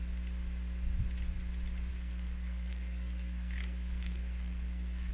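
Scattered light clicks of a computer mouse and its scroll wheel, with a couple of soft thumps about a second in, over a steady low electrical hum.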